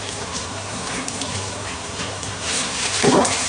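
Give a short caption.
Wet handling and knife work on a whole redfish on a plastic cutting board: scattered scrapes, small clicks and squelches.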